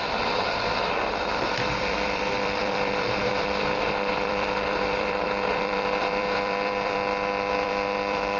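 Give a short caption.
AM radio receiver tuned between medium-wave stations, giving a hiss with a steady hum of several tones.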